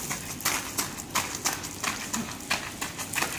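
Shoes landing and scuffing on gravel in quick, irregular steps, about three to four a second, as a person hops and throws kicks.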